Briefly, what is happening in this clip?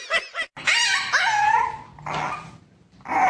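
Dogs whining and yipping in a string of short, high calls whose pitch bends and wavers.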